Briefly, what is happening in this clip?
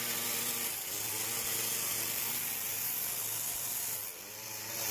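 Chainsaw running and carving into a wooden figure, its pitch sagging and rising again and again as the bar bites into the wood and is eased off.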